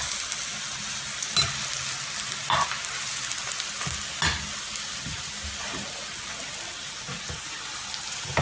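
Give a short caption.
Oladyi sizzling in shallow oil in a ceramic-coated frying pan while a metal slotted spatula turns them over one after another.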